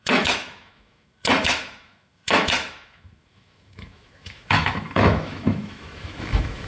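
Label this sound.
staple gun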